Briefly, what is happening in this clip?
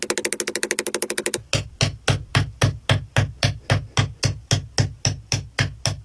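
Animal bone being scraped and ground with a hand-held stone against a rough stone slab to shape it. It starts with a fast run of rasping strokes.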